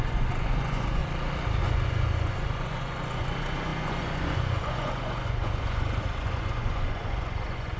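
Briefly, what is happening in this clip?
Motorcycle engine running steadily while riding along, recorded from on board the bike.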